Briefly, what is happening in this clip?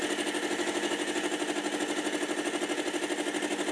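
Mini lathe running with an end mill spinning in the chuck, milling a metal workpiece clamped in the tool post.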